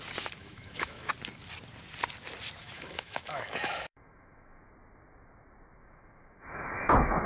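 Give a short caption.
A soft armor panel is handled and set on a wooden stand, rustling and clicking.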